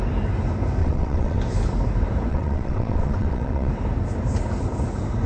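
Steady low rumble with a faint hiss inside a parked car's cabin.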